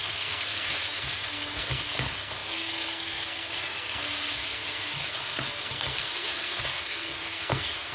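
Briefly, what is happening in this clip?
Minced beef and finely chopped onion sizzling in olive oil in a frying pan. They are stirred throughout, with scattered clicks and scrapes of the utensil against the pan.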